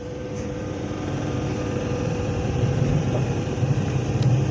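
SNCF Z2N double-deck electric multiple unit Z 20821 running: a steady electrical hum over a low rumble that builds up over the first couple of seconds.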